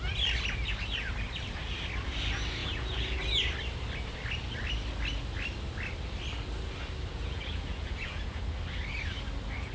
湖埔路, Lieyu Township - Birds singing
Birds singing, Traffic Sound, Dogs barking
Zoom H2n MS+XY